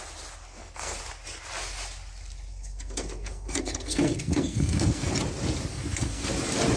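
Rustling, scraping and knocking as a polycarbonate greenhouse is being closed up by hand, turning louder and denser about halfway through.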